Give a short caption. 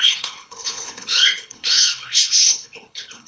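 Small pet parrot chattering: a quick run of short chirps and warbled calls.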